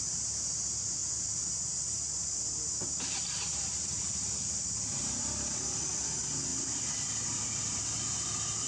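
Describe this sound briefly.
Steady background noise: a high, even hiss over a low rumble.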